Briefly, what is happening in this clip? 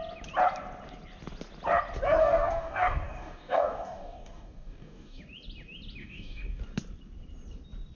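A pack of hunting dogs baying and yelping on a trail through the brush, many overlapping cries in a steady run.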